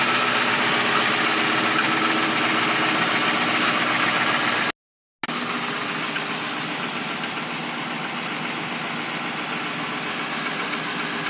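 Jeep Grand Cherokee engine idling steadily, a constant even hum. The sound cuts out completely for about half a second near the middle, then the same idle carries on.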